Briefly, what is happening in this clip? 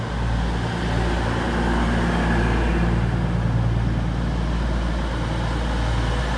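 Diesel train running at close range.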